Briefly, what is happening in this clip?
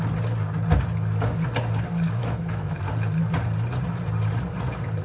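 LG F13D9NC front-loading washing machine tumbling its drum during the main wash: the direct-drive motor hums steadily while wet laundry sloshes and falls through the water.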